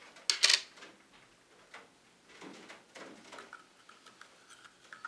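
A metal screw lid coming off a small glass jar, with a short sharp scrape about half a second in. Fainter scraping and tapping follow as a spoon goes into the jar's thick contents.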